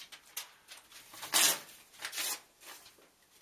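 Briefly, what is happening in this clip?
Paper book pages being ripped out and torn in half by hand.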